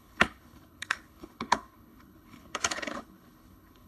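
Plastic makeup compacts being handled: three sharp clicks about half a second apart, then a short rattling clatter near the end.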